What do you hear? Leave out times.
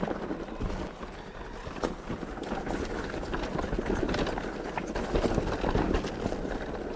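Mountain bike rolling down a rough dirt trail: tyres crunching over gravel and stones, with the frame and chain rattling in many short knocks and wind rumbling on the microphone.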